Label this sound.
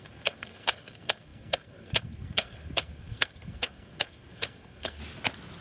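pestle pounding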